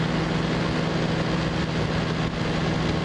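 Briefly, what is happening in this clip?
Light aircraft engine running steadily in flight, mixed with wind rush on the onboard microphone.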